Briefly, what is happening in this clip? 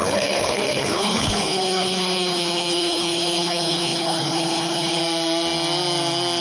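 Two gas chainsaws cutting side by side through a log, their engines at full revs with the pitch wavering.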